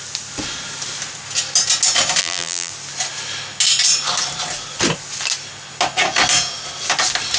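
Small screws clicking and clinking against a stamped sheet-metal cluster cover as they are set into their holes by hand. The clicks come in short scattered clusters.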